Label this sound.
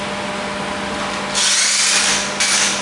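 cordless drill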